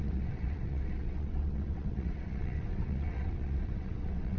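A steady low rumble, with faint muffled sounds about two to three seconds in.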